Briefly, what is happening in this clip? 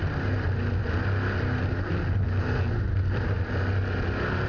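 Offshore racing powerboat at full speed heard from on board: a loud engine drone with rushing water and spray.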